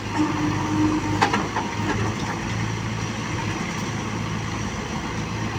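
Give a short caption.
JCB 3DX Eco Xpert backhoe loaders' diesel engines running steadily as they dig soil with their rear backhoe buckets.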